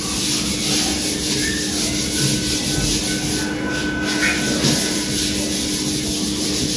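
Whiteboard eraser rubbing across a whiteboard, wiping off marker writing, as a soft, steady scrubbing hiss, with a sharp click near the end.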